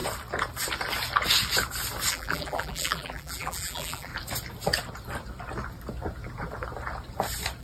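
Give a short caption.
A litter of puppies eating soft puppy food together from a stainless-steel feeding pan: a faint, irregular run of many small smacking, lapping and chewing clicks.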